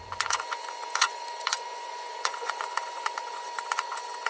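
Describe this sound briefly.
Dough being divided with a metal bench scraper and shaped by hand on a floured silicone mat: scattered sharp taps and knocks.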